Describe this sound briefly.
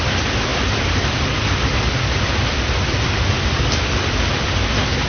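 Steady, even hissing noise with a low rumble underneath, unchanging throughout.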